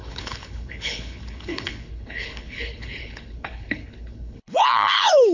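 A cat crunching dry kibble from a bowl, soft scattered crunches. Near the end a louder pitched sound of about a second rises briefly and then slides steeply down in pitch.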